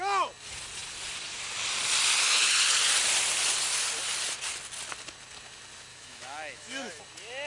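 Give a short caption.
Short rising-and-falling shouted calls from several people.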